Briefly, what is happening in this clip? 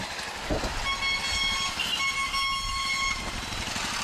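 Motorcycle engine idling steadily.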